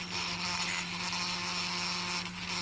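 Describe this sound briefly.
Small pen-style rotary tool running with a steady hum while a small wire brush bit scrubs into the seams of a stripped diecast metal truck cab and chassis. The harsh scratching comes and goes as the brush is pressed in and moved about.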